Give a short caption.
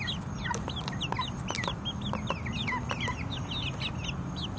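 Flock of six-week-old chicks peeping constantly, a stream of short high falling notes, while they feed. Scattered sharp clicks run through it, beaks pecking at the plastic lettuce bowl.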